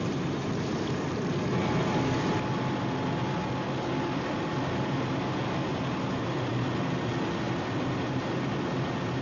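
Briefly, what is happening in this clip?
Steady, loud din of food-processing plant machinery running.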